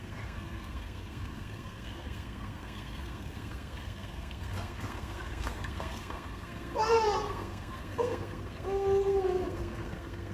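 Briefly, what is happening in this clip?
Fuel poured from a plastic jerrycan through a funnel into the tank of a Senci 6 kVA inverter generator.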